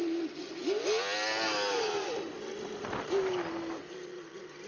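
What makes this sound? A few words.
truck engine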